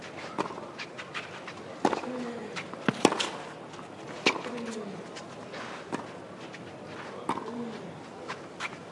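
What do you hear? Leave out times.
Tennis ball struck back and forth in a long baseline rally on a clay court.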